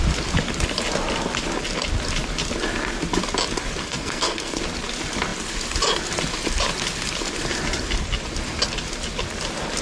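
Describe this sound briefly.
Mountain bike riding a dirt trail: a steady crackling rush of tyres on dirt and loose debris, with many scattered clicks and rattles and a gusty low rumble.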